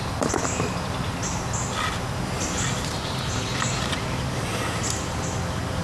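Hand handling of a cord lashing on two wooden poles: a pair of sharp wooden clicks just under half a second in, then a few faint ticks over a quiet outdoor background.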